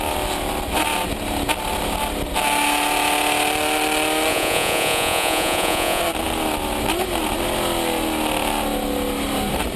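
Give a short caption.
Race car engine heard from inside the cockpit at full racing pace, its note climbing through each gear and dropping at the gear changes, with one spell where the revs fall away before climbing again.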